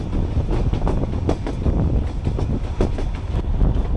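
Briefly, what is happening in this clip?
Narrow-gauge train heard from inside a carriage: steady wheel rumble with rapid clicking and rattling over the track.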